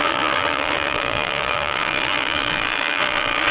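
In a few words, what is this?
machinery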